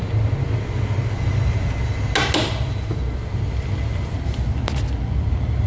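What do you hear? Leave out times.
Steady low mechanical hum, with two sharp clicks.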